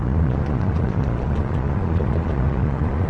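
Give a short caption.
North American beaver chewing on a twig at close range: scattered small, crisp clicks of gnawing and crunching over a steady low rumble.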